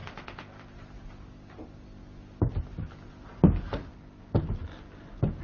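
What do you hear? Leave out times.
Footsteps of a man in shoes walking across a wooden floor.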